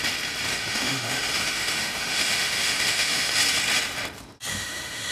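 Ground fountain firework hissing steadily as it sprays sparks. The hiss cuts off for a split second about four and a half seconds in, then carries on.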